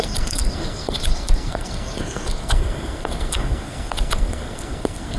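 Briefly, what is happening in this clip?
NC Custom SCAR fixed-blade knife whittling wood in repeated short scraping strokes, with birds chirping in the background.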